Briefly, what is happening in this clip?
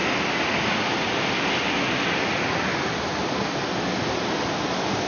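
Steady rushing wind and road noise of a moving car, heard from beside its side window.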